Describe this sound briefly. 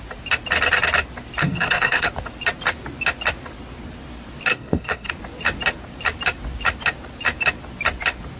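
Small plastic toy clicking: scattered sharp ticks.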